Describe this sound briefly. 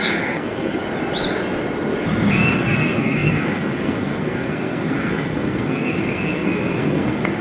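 Birds chirping outdoors over a steady background hiss. One bird repeats a short phrase of three or four quick notes several times, with other brief chirps between.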